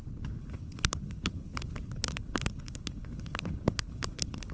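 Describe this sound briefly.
Campfire of split logs burning well, crackling with sharp pops scattered irregularly over a low steady rumble.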